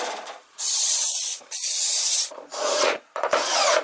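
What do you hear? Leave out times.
Cordless drill driving screws into an MDF sled, run in many short trigger bursts, each with a motor whine that rises and falls. Before the bursts there is a longer stretch of steady hiss.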